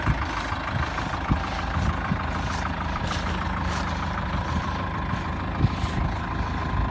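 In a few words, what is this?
diesel engine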